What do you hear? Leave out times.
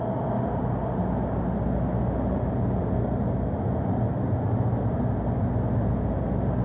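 Inside a Santiago Metro Line 6 AS-2014 train running at speed through the tunnel: a steady rumble of wheels on rail with a low motor hum.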